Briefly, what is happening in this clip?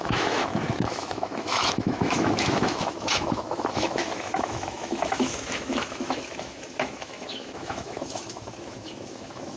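A pot of leafy vegetables boiling over an open wood fire.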